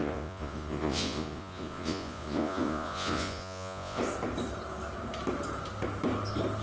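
Irregular wooden clicks and knocks of bobbins being worked on a round braiding stand, over a low steady drone that strengthens about five and a half seconds in.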